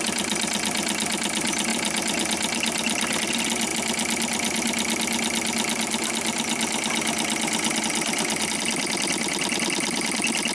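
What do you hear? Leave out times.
Wilesco D430 live steam model engine running at a steady speed, a fast, even mechanical rattle.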